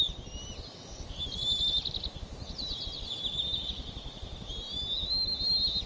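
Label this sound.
bald eaglet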